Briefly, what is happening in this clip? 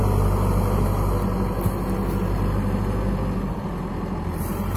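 Backhoe loader's diesel engine running under load, its engine speed rising and falling several times as it works.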